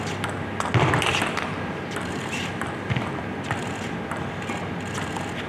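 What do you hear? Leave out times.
Table tennis rally: light clicks of the ball striking bats and the table, in an echoing hall.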